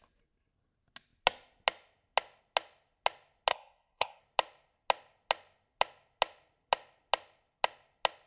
bonifazius, bürknerstr. - metronom
17.12.2008 20:20, altes ungenaues metronom / old imprecise metronome
17 December 2008, 20:20